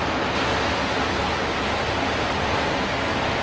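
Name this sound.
freight train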